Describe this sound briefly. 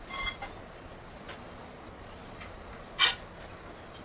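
Graphite pencil drawing on paper: a series of short scratchy strokes at irregular intervals.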